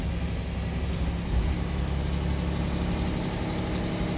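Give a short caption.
Leyland National 2 bus engine running, heard from inside the passenger saloon.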